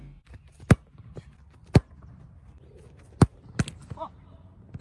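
A soccer ball being struck on grass: four sharp smacks at uneven gaps, with fainter knocks between them.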